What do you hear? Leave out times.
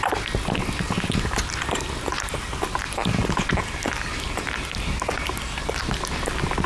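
Nine-day-old bull terrier puppy making short, scattered squeaks and whimpers as it crawls about, with soft scratching of its paws on a terry towel.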